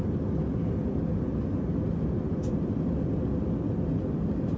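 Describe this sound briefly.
Steady cabin noise of an Airbus A320-family jet airliner in cruise, heard from inside the cabin: a dense rumble with a steady hum on top.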